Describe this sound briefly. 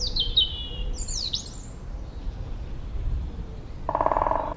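Woodland songbirds singing: repeated high, clear phrases that slide downward in pitch, over a low steady background.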